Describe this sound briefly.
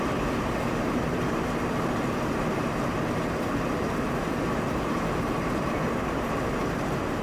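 KOMET KUB Centron indexable insert drill, 25 mm, deep-hole drilling C22 steel on a DMG Mori CNC lathe, with the workpiece spinning at 1450 rpm under flood coolant: a steady cutting and coolant-spray noise with a low hum.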